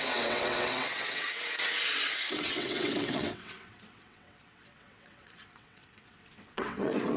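Angle grinder with an abrasive cutoff disc cutting through a small steel rod, a steady grinding whine that stops about three seconds in. After a quiet pause with a couple of faint clicks, a sharp click about a second before the end sets off another loud rumble.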